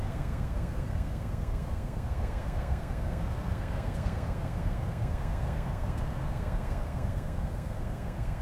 Chapel Fields, Helperthorpe, Malton, UK - inside poly tunnel ... outside approaching storm ...
inside poly tunnel ... outside approaching storm ... lavalier mics clipped to sandwich box ...
3 March 2019, 21:00